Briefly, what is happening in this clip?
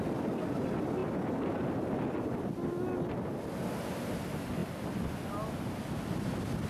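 Ocean surf breaking and washing up the sand, with wind buffeting the microphone.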